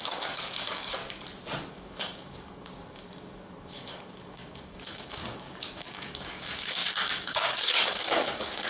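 A foil trading-card pack wrapper being crinkled and torn open by hand. There are light crackles at first, then a louder run of crinkling and tearing from about six and a half to eight and a half seconds in.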